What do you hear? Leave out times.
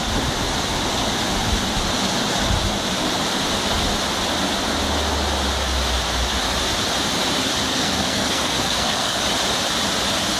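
Automatic car wash running: a steady rush of water spray and rotating wash brushes.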